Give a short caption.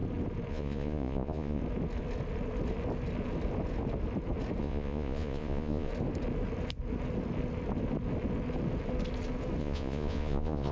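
Wind rushing over the microphone of a camera on a moving bicycle, with a faint steady hum that rises slowly in pitch.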